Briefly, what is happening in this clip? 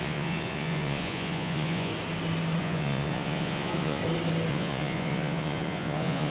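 Steady indoor background noise: a constant low hum under an indistinct murmur of voices.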